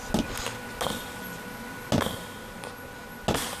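A handful of sharp, hard knocks and taps spread over a few seconds, the loudest about two seconds in, from a large plastic action figure being handled and bumped about.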